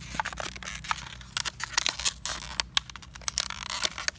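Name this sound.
plastic bottle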